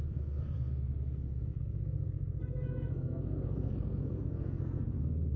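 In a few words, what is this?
motorcycle engine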